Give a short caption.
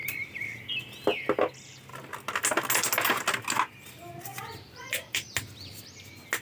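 Thin clear plastic blister tray crinkling and clicking as small plastic action figures are handled and pulled out of it.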